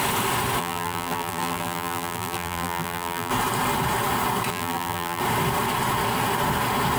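Steady sizzling of tofu and vegetables cooking in sauce in a wok as they are stirred.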